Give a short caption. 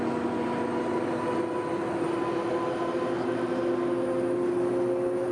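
Diesel engine and drivetrain of a New Flyer D40LF city bus, heard from inside the cabin while the bus is under way. The pitch rises slowly and steadily as it gathers speed.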